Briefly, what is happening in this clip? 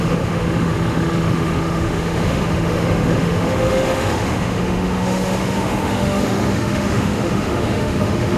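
Lotus Exige S2 Cup 260's supercharged 1.8-litre four-cylinder engine pulling hard at speed, heard inside the cabin along with tyre and wind noise.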